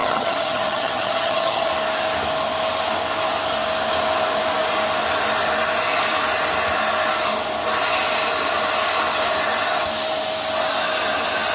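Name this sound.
vacuum cleaner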